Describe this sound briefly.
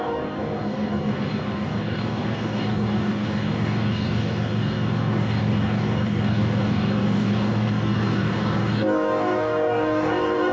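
CSX diesel freight locomotive's air horn sounding the grade-crossing signal as it approaches.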